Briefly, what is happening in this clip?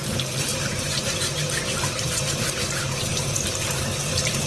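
Kitchen tap running in a steady stream onto a dishwasher filter held in a stainless-steel sink.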